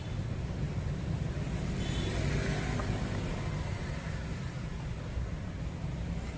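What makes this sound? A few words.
traffic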